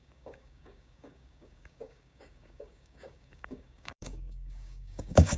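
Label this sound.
cat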